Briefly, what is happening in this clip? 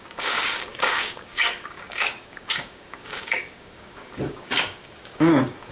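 Close-up eating sounds: wet chewing and lip smacking on crab meat, broken up by irregular small cracks and snaps as crab-leg shell is pulled apart.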